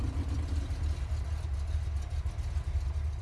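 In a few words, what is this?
vehicle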